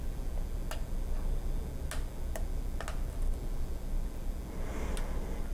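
Hot glue gun's trigger clicking as glue is squeezed into a small metal bead cap: about six sharp clicks at uneven intervals.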